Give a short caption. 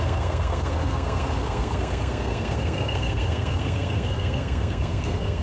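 Heavy truck's diesel engine running with a steady low rumble.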